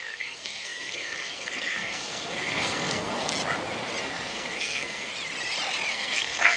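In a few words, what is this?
bird flock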